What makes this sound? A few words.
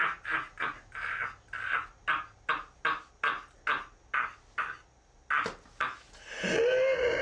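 man's voice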